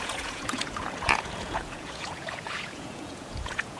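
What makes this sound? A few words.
oars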